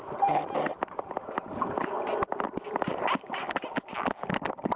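Underwater sound: a dense scatter of sharp clicks and pops over a murky rushing background, thickest in the second half.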